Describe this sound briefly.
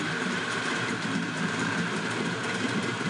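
Old 20 HP Spirit two-stroke outboard, a Suzuki-built rebadge, running steadily in a test tank with its cowling off, holding an even speed.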